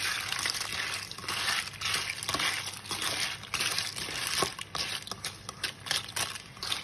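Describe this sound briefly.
Small clams sautéing in a hot non-stick wok with tomato and onion: a steady sizzle with rapid clicking and clattering of shells as they are stirred.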